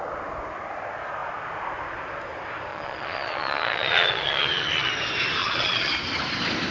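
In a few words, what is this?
jet engine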